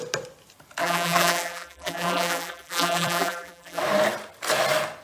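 Hand-held stick blender run in short pulses, five bursts about a second apart, puréeing basil, pine nuts, garlic, parmesan and olive oil into pesto in a tall plastic beaker. A few light clicks come just at the start.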